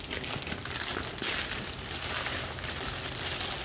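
Clear plastic wrapping crinkling and rustling as gloved hands unfold and shake it out, with one sharper crackle about one and a half seconds in.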